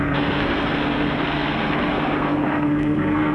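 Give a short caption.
Aircraft engines droning steadily over a rushing noise.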